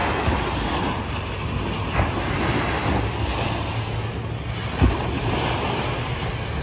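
Small sea waves breaking and washing up on a sandy beach, a steady surf wash, with wind buffeting the microphone and a brief thump a little past four and a half seconds in.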